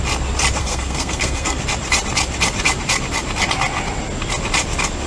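Knife blade scraping wood into shavings: quick, faint, repeated scratchy strokes, a few a second.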